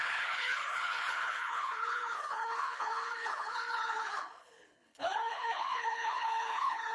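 A woman screaming at full voice in two long, held screams. The second begins a little past halfway, after a brief pause for breath.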